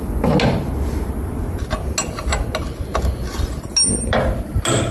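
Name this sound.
hammer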